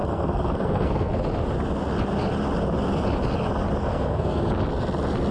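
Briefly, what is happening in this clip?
Airbus H125 helicopter working close overhead on a sling lift: loud, steady rotor and turbine noise.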